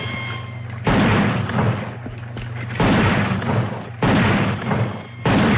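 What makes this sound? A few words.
pistol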